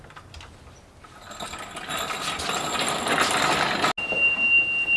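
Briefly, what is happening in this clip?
A hydraulic floor jack is let down and worked out from under the golf cart: stretches of rattling and scraping noise on concrete.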